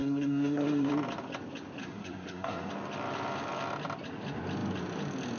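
A loud, steady horn tone for about a second and a half at the start, then the running of a pickup truck hauling a houseboat on its trailer up a wet boat ramp.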